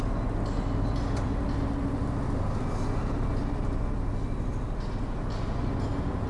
Kent Station Cork, Lower Glanmire Rd, Montenotte, Cork, Ireland - Dublin Train, Departing
11.25am train to Dublin Heuston sitting on platform and then departing. Noise of local construction work throughout. Tascam DR-05.
6 February 2019, 11:19